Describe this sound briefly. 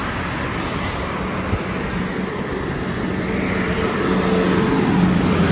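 Road traffic on a multi-lane street: a steady wash of vehicles going by.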